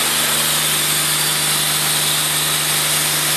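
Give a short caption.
Wood-Mizer LT40 hydraulic portable band sawmill running steadily at an even pitch while its band blade saws a board off a squared cant.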